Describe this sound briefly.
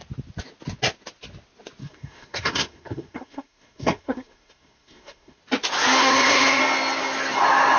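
Knocks, clicks and short scrapes of plastic being handled as a plastic bottle neck is trimmed with a knife and pushed onto a vacuum hose joint.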